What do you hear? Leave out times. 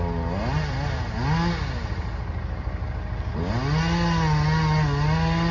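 Two-stroke chainsaw cutting into the base of a large tree trunk at full throttle, its pitch dipping again and again as the chain loads up in the cut.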